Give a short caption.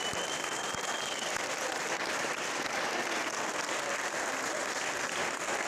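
Audience applauding steadily, a dense patter of many hands.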